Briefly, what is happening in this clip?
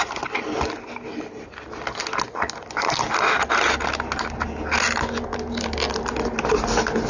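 Cellophane wrap on a perfume box crinkling and tearing as fingers peel it off, in dense, irregular crackles.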